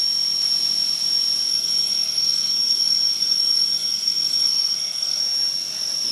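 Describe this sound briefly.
CNC milling machine spindle and end mill cutting a metal feed nut, giving a loud, steady high-pitched whine.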